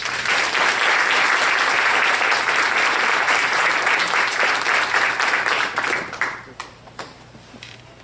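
Audience applauding: many people clapping together for about six seconds, then thinning to a few last separate claps.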